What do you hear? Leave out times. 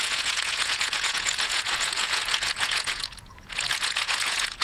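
Boiled river snail shells clattering against each other and a plastic colander as they are tipped out of a pot and shaken.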